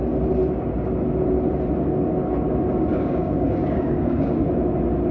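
Lyon T5 tram heard from inside the cabin while running along the track: steady rolling rumble with a constant whine over it.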